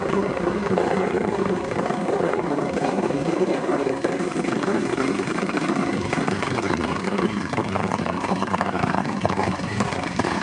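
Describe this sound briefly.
Honda Tiger single-cylinder four-stroke engine, freshly rebuilt and bored out to 270cc, running steadily. It is still in its break-in period after the rebuild.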